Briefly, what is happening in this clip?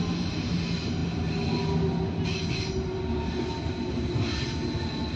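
Berlin S-Bahn electric multiple-unit train passing close by on a curve, with the rumble of its wheels, a high squeal from the wheels and the whine of its electric motors.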